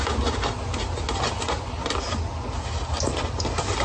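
Light hand-handling of a Big Mouth Billy Bass novelty fish's plastic body and skin, with a handful of faint, short clicks over a steady low hum.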